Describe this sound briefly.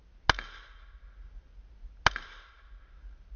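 Rifle fired at a slow, deliberate pace.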